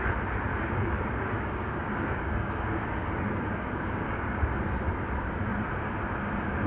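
Hankyu Kyoto Line electric train running at speed, heard from inside at the front of the train: a steady low rumble of wheels on rail and running gear.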